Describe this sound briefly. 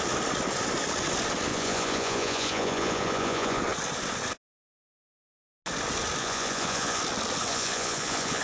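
Large bandsaw running, its blade cutting lengthwise through a thick wooden slab, a steady mechanical noise.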